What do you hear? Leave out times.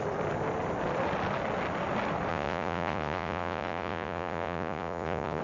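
Motorcycle riding at road speed: heavy wind rushing over the microphone, with the engine running underneath and rising and falling slightly.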